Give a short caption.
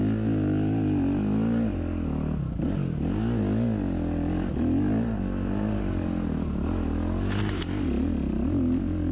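Dirt bike engine ridden off-road under constantly changing throttle, its pitch rising and falling over and over.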